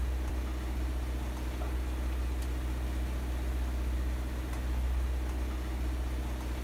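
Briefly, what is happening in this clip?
Diesel machinery in a tugboat's engine room running steadily with a low hum.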